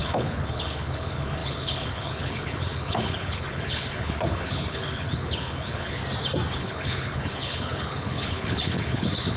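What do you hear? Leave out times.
Scattered sharp knocks of a hammer on the wooden planking of a boat hull under construction.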